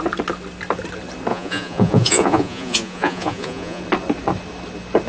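Cutlery clicking and scraping against china plates as two people eat, in scattered light clicks, with a louder low knock about one and a half seconds in.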